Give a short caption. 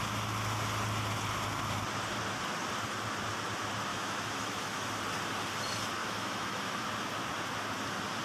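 Heavy monsoon rain from Typhoon Noru falling steadily on wet pavement, a continuous hiss.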